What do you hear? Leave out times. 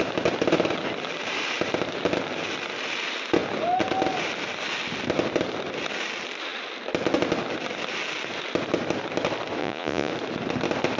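Fireworks going off without a break: dense, rapid bangs and crackling.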